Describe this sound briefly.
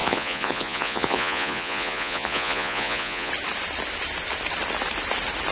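Heavy monsoon rain falling steadily.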